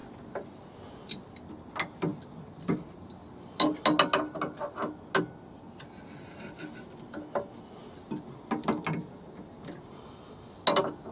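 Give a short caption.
Steel spanners clinking and scraping against a lathe's collet chuck and nut as the collet is tightened by hand: irregular sharp metal clicks and clanks, several coming in quick clusters.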